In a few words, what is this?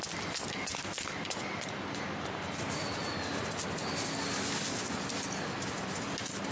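footsteps, pigeons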